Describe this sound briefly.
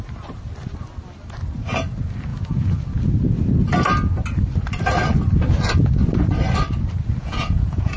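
Hollow concrete blocks being handled and stacked, sharp irregular knocks of block set down on block.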